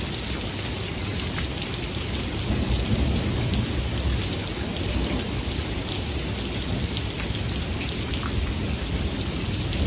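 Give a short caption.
Steady rain falling, a constant hiss full of small drop ticks.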